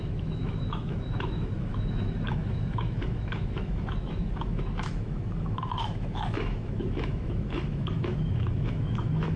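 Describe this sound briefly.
Close-up chewing of crispy batter-fried breadfruit, with many small, irregular crunches of the crust.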